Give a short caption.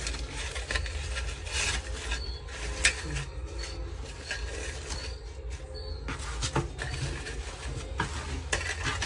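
Rustling and crinkling of plastic deco mesh and ribbon loops being handled and arranged, with scattered small clicks, over a low steady hum.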